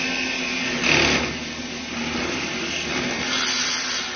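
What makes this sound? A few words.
drill press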